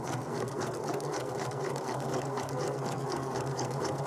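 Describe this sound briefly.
Computerised sewing machine running steadily, stitching a programmed decorative stitch on its own with rapid, even needle strokes over a constant motor hum.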